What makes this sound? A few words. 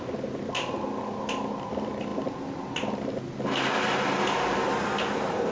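breathing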